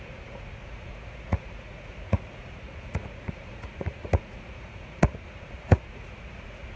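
A basketball bouncing on a hard outdoor court: a series of sharp, irregularly spaced thumps, the loudest two a little past the middle, over a steady background hiss.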